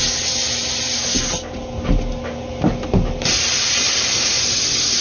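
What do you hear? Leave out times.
Plasma cutter cutting a circle out of steel plate with a circle-cutting guide.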